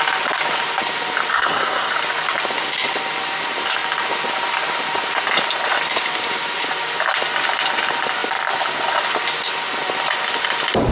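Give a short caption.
Hand screwdriver turning screws into a 360 mm radiator and its fan frame: irregular small clicks and metallic ticks throughout, from the driver tip and screw threads.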